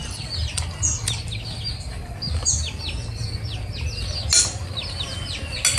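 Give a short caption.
Small birds chirping again and again, with chickens clucking softly and a few sharp clinks of a spoon on a plate.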